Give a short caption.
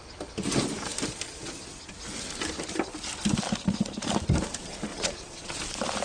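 Hands rummaging through potting compost in a pot to find potatoes: irregular rustling and crumbling, with scattered knocks.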